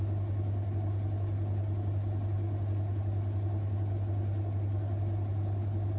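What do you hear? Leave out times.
Maytag Heritage top-load washing machine spinning its load: a steady low motor hum with an even whir above it.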